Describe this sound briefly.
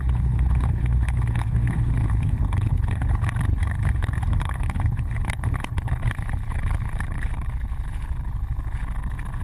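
ATV engine running steadily and loud while the quad is ridden along a dirt trail, heard from on board.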